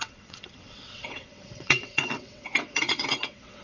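Clinks and knocks of metal and glass: a metal jug striking the rim of a metal cooking pan and glass jars as hot menemen is scooped and poured for canning. The sharp, briefly ringing clinks come singly about two seconds in, then in a quick cluster around three seconds, and once more near the end.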